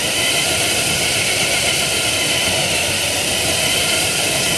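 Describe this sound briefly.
Traxxas TRX-4 RC crawler's electric motor and gearbox whining, the pitch rising and falling with the throttle.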